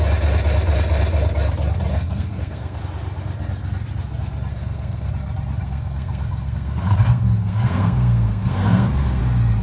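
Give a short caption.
1967 Chevy C50 truck engine running at a fast idle, heard from inside the cab.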